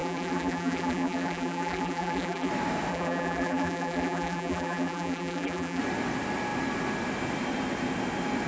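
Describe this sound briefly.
Hankyu 7000 series electric train car running at speed, heard from inside the car above a bogie: steady rumbling wheel and track noise with a steady motor whine over it.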